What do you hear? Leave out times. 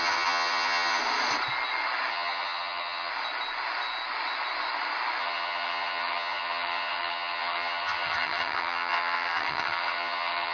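Shortwave static hiss from the Eton Grundig G5's speaker while it is tuned around 7 MHz on the 40-meter ham band and switched from AM to single sideband, with faint steady whistles from carriers.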